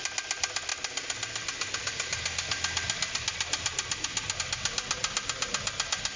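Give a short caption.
Kia Sorento 1.6 gasoline engine running with a rapid, even metallic knock. It is rod knock: the connecting-rod bearing shells are worn, heat-darkened and riding over one another, and the oil is full of metal filings.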